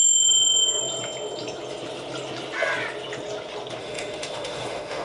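A single sudden bright metallic ring, a few clear high tones that fade away over about a second and a half, followed by a faint steady low hum.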